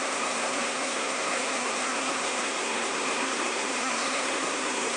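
Wagner Control Pro 250M airless paint sprayer running steadily, its gun spraying into a bucket as clean water is pushed through the hose to flush out the paint.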